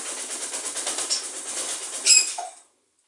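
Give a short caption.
African grey parrot calling.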